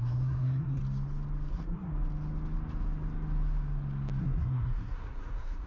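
Ford Bronco Raptor's 3.0-litre twin-turbo V6 pulling steadily on a dirt trail, heard from inside the cabin; its note rises slightly, holds, then eases off about four and a half seconds in. A steady low rumble from the tyres and chassis on the rough ground runs underneath.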